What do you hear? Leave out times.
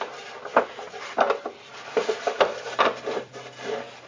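Metal and plastic parts of a cutoff saw being handled and fitted together by hand: irregular clinks, knocks and rubbing, over a low steady hum.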